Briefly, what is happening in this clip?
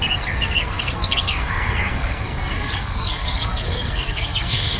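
Several songbirds singing at once: overlapping chirps, trills and quick runs of high notes, over a low steady rumble.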